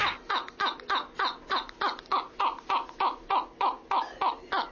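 A man laughing in a long, even run of 'ha's, about three a second, each falling in pitch.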